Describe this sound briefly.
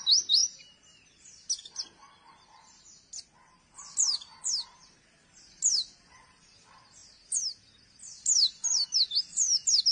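White-eye (pleci) singing: scattered sharp chirps and sweeping whistles.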